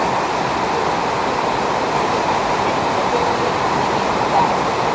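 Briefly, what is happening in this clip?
Fast-flowing floodwater rushing past, a steady, even noise.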